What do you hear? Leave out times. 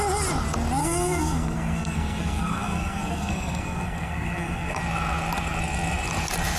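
Radio-controlled off-road car's small motor buzzing.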